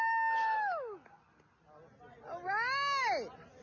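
Two long, high-pitched vocal calls: the first held steady for about a second and then falling away, the second rising and falling in pitch about three seconds in. They sound like a person whooping or calling out "heyyy".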